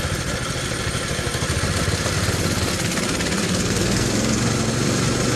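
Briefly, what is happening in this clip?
Coleman mini bike's small single-cylinder four-stroke engine running under way.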